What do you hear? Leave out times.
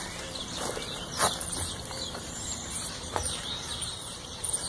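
Footsteps crunching on wood-chip mulch and scattered knocks on a metal play structure.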